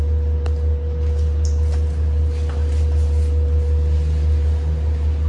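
A steady low hum with a fainter steady higher tone above it, and a few faint clicks about a half, one and a half and two and a half seconds in.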